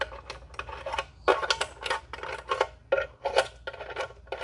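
Steel Allen wrench clicking and scraping in the heads of 4 mm Allen screws as they are backed out of a microscope's fluorescence illuminator mount: a run of irregular small metallic clicks and rattles.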